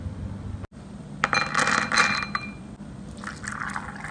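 Almonds dropped into a glass bowl, clinking and ringing against the glass for about a second. From about three seconds in, hot water is poured over them, splashing steadily.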